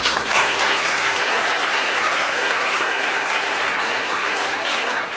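Audience applauding, starting suddenly and holding steady, then dying away near the end.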